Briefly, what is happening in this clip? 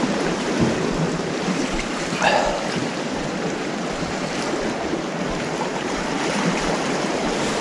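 Steady rushing wash of sea surf breaking along a rocky shore.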